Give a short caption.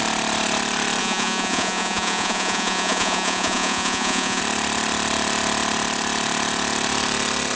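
Kolm EZ65 model-aircraft engine with propeller running on a test stand on its first run. It runs steadily at speed.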